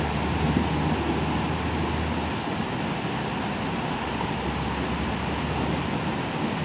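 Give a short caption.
Fast, muddy river water rushing steadily.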